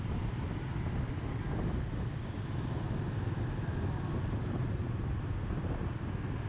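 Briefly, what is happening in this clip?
Steady engine and road noise heard from pillion on a motor scooter riding through city traffic.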